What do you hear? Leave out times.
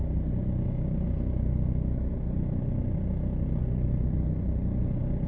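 Soviet T-150 tractor's six-cylinder diesel engine running steadily under load as it pulls a disc plow.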